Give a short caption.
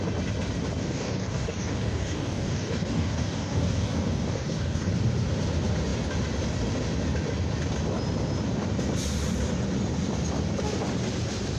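Freight train cars rolling steadily past, their wheels running on the rails in a continuous, even noise.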